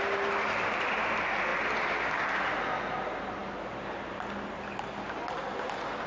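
Spectators' applause dying away over the first few seconds, then a table tennis rally: the ball clicking sharply off bats and table, about two clicks a second.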